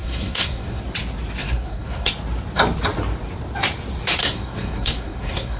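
Irregular sharp clicks and snaps from a lightweight aluminum tripod's telescoping leg sections and flip-lock tabs as they are adjusted, with a steady high-pitched hum underneath.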